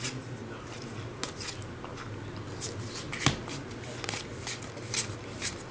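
Trading cards being flipped through one at a time, the card stock sliding and flicking between the hands in a run of faint, irregular clicks, a few sharper than the rest. A faint steady low hum sits underneath.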